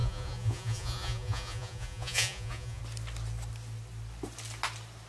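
Steady low hum in a dark empty room, with scattered faint clicks and two sharper knocks about two and a half seconds apart.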